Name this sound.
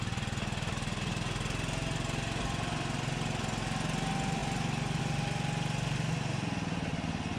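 train engine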